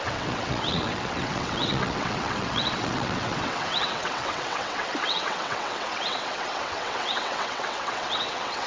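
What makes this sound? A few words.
duckling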